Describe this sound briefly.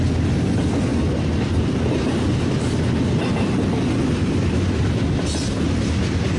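BNSF freight train rolling past at trackside: a steady heavy rumble of wheels on rail with scattered clacks.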